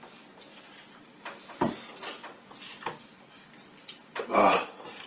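Spoons clinking and scraping against bowls as two people eat beans: scattered light clicks, one sharper about one and a half seconds in, and a louder half-second noise about four seconds in.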